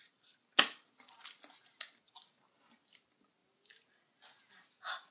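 Close-up chewing and biting of frozen fudgesicles: irregular short sharp bites and wet mouth noises, the loudest bite about half a second in.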